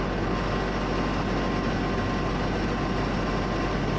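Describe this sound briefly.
Steady road-traffic noise with car engines idling.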